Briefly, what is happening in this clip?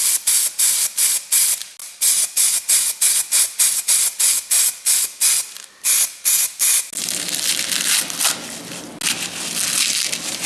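Paper towel rustling and crinkling in gloved hands over a steady low hum.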